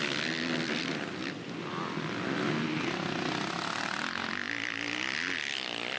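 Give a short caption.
Motocross bikes racing over a dirt track, several engines revving hard, their pitch rising and falling again and again as the riders work the throttle and shift gears.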